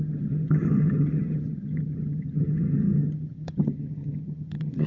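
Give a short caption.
River water sloshing at the surface.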